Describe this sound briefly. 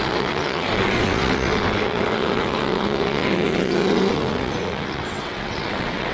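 Street traffic.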